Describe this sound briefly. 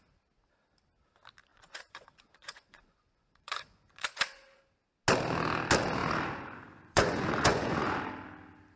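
Beretta shotgun firing.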